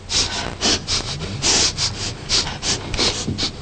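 A person sniffing over and over, more than a dozen short, quick sniffs in an uneven run.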